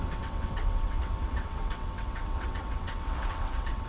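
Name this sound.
clicks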